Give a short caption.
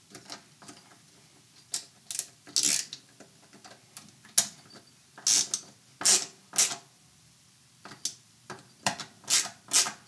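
A hand screwdriver ratchets with sharp, irregular clicks as it drives the MOS mounting-plate screws into a Glock 19 Gen 5 MOS slide.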